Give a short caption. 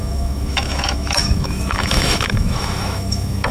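Small sharp clicks and a brief rustle as a .452 big-bore PCP air rifle is handled: the action worked and a pellet loaded.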